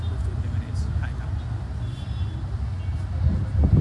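Indistinct voices of a crowd jostling around a car, over a steady low rumble, with one sharp thump near the end.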